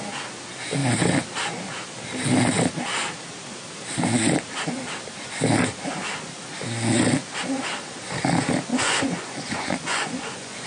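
English bulldog breathing noisily in its sleep, a rough breath about every one and a half seconds.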